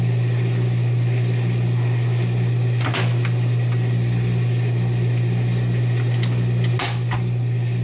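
Capsule cocktail machine with a steady low hum, then two sharp clicks: one about three seconds in, and another about seven seconds in as its lid is lifted open.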